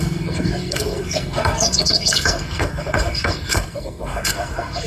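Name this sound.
knocks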